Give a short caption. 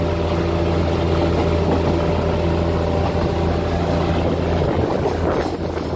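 Diesel passenger train running along the track, heard from inside a carriage: a steady rumble and drone.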